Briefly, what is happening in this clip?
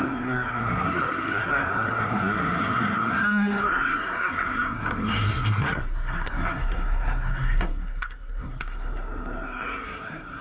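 In-car sound of a Mazda RX-7 race car's rotary engine running hard at speed.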